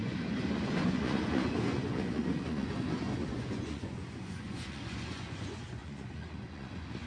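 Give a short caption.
Freight train of boxcars and covered hopper cars rolling past close by: a steady rumble of steel wheels on the rails, with repeated clicks as the wheels pass, swelling and easing slightly as the cars go by.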